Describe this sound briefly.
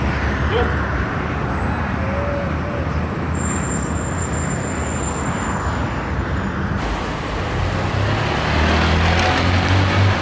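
City street traffic noise.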